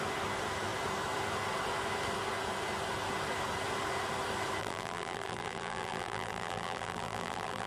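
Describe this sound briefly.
1978 Indesit L8 front-loading washing machine on its final spin, its top speed of 380 rpm: the motor and drum run with a steady hum and rumble.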